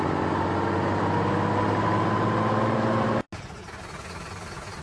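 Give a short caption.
An engine revving up.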